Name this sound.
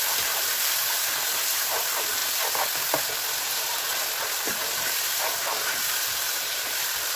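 frying food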